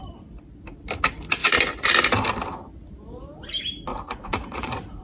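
A budgerigar gives short chirps near the start and again about three and a half seconds in. Between them come rapid runs of clicking and rattling from its beak on the hard plastic pieces of a Playmobil food-truck toy, loudest about one and a half to two and a half seconds in.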